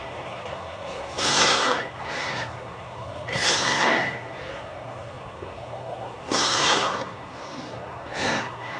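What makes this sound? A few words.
breathing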